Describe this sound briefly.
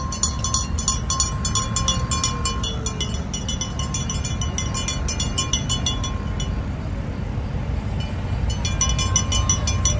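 Tractor engines running as they pass, a low rumble under a rapid, regular ticking and a steady high whine.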